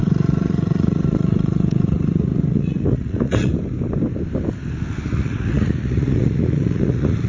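Container freight train's wagons rolling along the rails, a continuous low rumble with rapid clattering of wheels over the track and one sharp clank about three seconds in.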